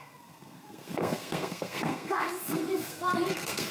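A faint fire truck siren wailing, its pitch sliding slowly downward. From about a second in it is joined by a run of knocks and taps on a hardwood floor and a young child's fussing voice.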